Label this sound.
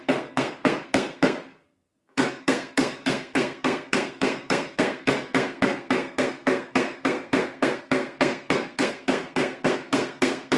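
hammer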